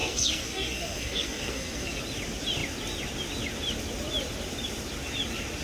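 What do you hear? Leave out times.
Young poultry peeping: a steady stream of short, high chirps.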